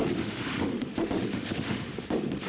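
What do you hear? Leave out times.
Daytime fireworks barrage.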